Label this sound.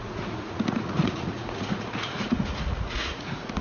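body slam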